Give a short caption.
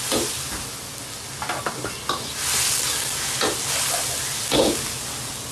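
Cabbage, pork and vegetables sizzling in a wok, with a metal ladle scraping and knocking against the wok as they are stir-fried. The sizzle swells and fades several times, and the ladle knocks come at an irregular pace.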